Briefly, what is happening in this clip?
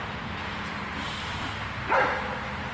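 A dog barking: about fifteen short, sharp barks, mostly in pairs and short runs.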